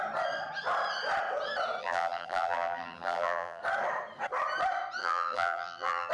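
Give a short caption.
Many kennelled dogs barking at once, a loud, unbroken din of overlapping barks and yaps.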